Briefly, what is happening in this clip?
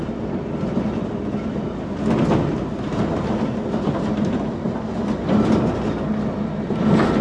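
Manx Electric Railway electric tramcar running along the track, heard from the driver's platform: a steady running hum, with the wheels knocking over rail joints at irregular intervals.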